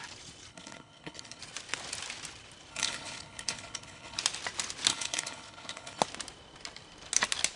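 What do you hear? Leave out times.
Hatchet strikes knocking dry dead branches off conifer trunks.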